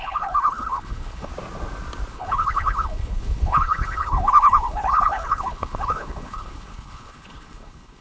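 Common loons giving their tremolo call: a run of short, rapidly quavering phrases, repeated about half a dozen times, stopping about six seconds in.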